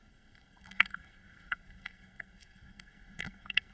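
Small splashes of river water lapping against a waterproof action-camera housing held at the surface, with a few sharp plips and clicks scattered through.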